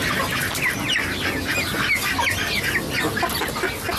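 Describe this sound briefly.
Chickens clucking and calling, with a run of short rising calls.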